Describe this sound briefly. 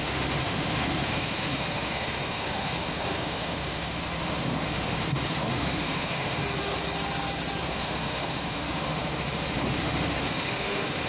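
Home-built band sawmill running steadily, its engine going and the band blade ripping teak.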